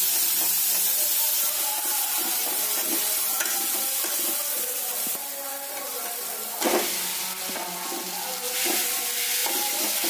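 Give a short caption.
Chopped green chillies and spices sizzling in hot oil in a steel kadhai while a metal spoon stirs them: the tadka for the potato filling.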